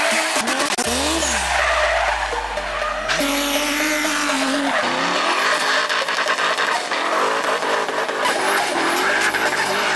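Drift cars' engines revving hard, their pitch rising and falling, with tyres squealing as the cars slide sideways.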